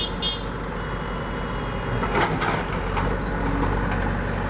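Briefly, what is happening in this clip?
Diesel engine of a JCB backhoe loader running steadily under working load while the backhoe digs, with a few short knocks from the bucket against rubble.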